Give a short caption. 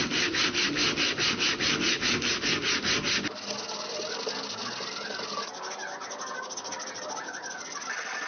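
Sandpaper rubbed by hand back and forth over a worn wooden saw handle.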